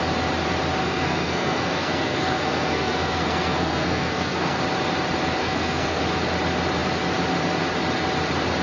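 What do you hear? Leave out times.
Steady hum of running industrial machinery.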